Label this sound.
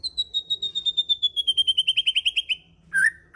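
white-rumped shama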